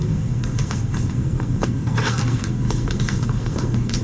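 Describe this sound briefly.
Light, irregular clicks and taps over a steady low hum.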